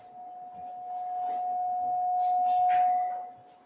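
A single steady mid-pitched ringing tone that swells over about three seconds and then fades away.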